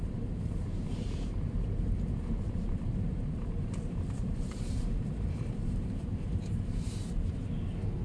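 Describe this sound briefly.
Steady low rumble of a road vehicle driving, heard from inside its cabin, with a few brief hissing rushes.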